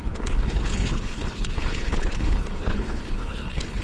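Mountain bike descending a dry dirt trail: tyres rolling over dirt with the bike's chain and frame rattling, and wind rumbling on the rider-mounted microphone.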